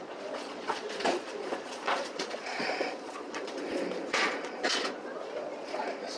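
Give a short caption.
Scattered sharp knocks and taps over faint background noise.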